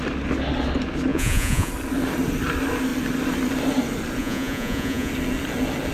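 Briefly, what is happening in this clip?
Mountain bike riding along a dirt singletrack trail: a steady rushing of tyres on dirt and the bike's rattle, with scattered knocks as it runs over bumps.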